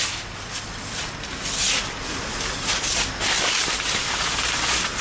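Tent fabric rustling and swishing in several short bursts as a bundled tent piece is pulled about and unfolded by hand.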